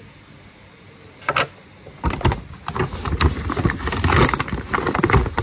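A paper bag being handled: after a quiet start, a short rustle about one and a half seconds in, then steady crinkling and crackling of the paper.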